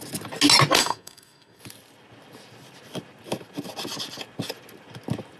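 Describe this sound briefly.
Chef's knife cutting on a wooden chopping board: scattered knocks and slicing strokes as raw chicken is cut into cubes.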